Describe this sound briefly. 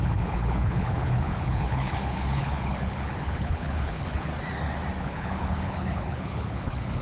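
Wind buffeting the microphone as a low rumble while riding a bicycle.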